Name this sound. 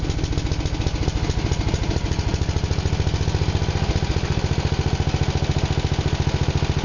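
engine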